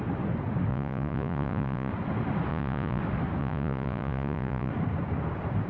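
Steady low rumble of an erupting volcanic vent as lava fountains and spatters from its cone, with no separate bursts standing out.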